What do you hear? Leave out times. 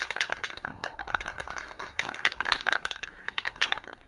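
Aerosol spray-paint can being shaken hard.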